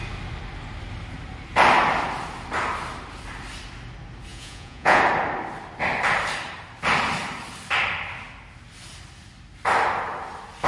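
Mason's steel trowel scooping mortar from a pan and dropping it onto a concrete floor: about eight sudden scrapes and thuds, each dying away quickly, mostly about a second apart.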